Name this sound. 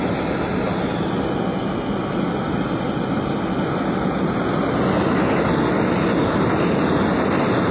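gas torch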